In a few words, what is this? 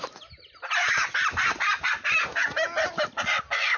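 chicken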